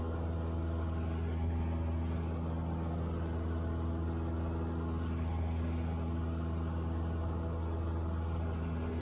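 Cessna 172's piston engine and propeller droning steadily inside the cockpit, holding an even pitch and level.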